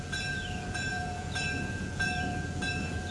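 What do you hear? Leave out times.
Diesel locomotive approaching at low speed, its engine rumbling under a bell that rings steadily throughout.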